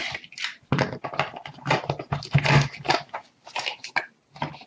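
Small white cardboard box being opened by hand: irregular rustling, scraping and crackling of card and wrapping, the loudest crackle a little under two and a half seconds in.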